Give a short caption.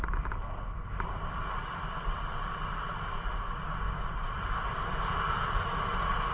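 Steady tyre rumble and wind noise on the camera's microphone while riding along a paved path, with a few brief knocks and rattles.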